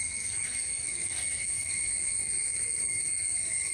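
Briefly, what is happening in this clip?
Steady, high-pitched insect chorus, a continuous chirring that holds unbroken over a soft background hiss.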